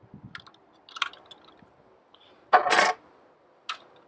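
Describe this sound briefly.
Handling noise while a catapult is reloaded with a lead ball and drawn: scattered small clicks and taps.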